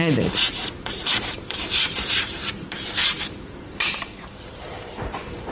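Chalk writing on a chalkboard: a run of short scratching strokes, followed by a single sharp tap about four seconds in.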